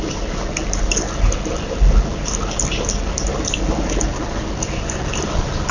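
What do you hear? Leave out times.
Eating with the fingers: rice and fish curry squished and mixed by hand on a steel plate, and chewing, heard as scattered small wet clicks over a low steady hum.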